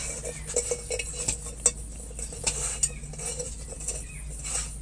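Light metal clinks and knocks, with sand scraping and crunching, as a round metal piece is worked loose and lifted out of dark sand with a cloth. The clicks are short and irregular, and the sharpest comes a little under two seconds in.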